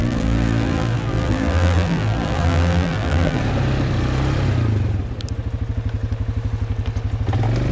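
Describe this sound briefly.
Four-wheeler (ATV) engine working along an iced-over trail, its revs rising and falling repeatedly and dropping in places to a slow low chug, with crunching and scraping from the ground under the tyres.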